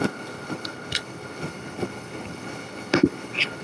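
Computer mouse clicks over faint room tone: one at the start, another about a second in, then a quick double click about three seconds in and a softer click just after.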